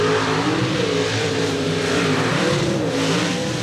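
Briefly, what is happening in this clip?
Street-class mud racing truck engines launching at wide open throttle.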